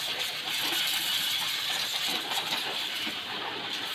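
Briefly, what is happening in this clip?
An engine running steadily, with uneven surges in loudness.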